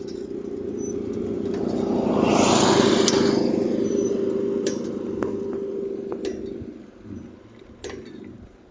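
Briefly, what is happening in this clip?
A road vehicle passes.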